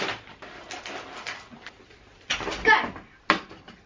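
Rustling of a snack bag as chocolate stars are poured into a glass bowl, then a thud a little past halfway and a brief squeal of a voice. Near the end comes one sharp tap as a dart strikes the spinning mystery-wheel dartboard.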